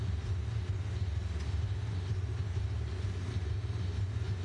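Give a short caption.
Glassblowing bench torch burning steadily, a constant low rumble with no breaks.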